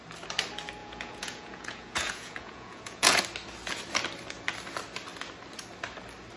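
Plastic bag of frozen blueberries rustling and crinkling as it is handled, with berries clicking as they drop into a plastic blender cup. One louder burst of rustling comes about halfway through.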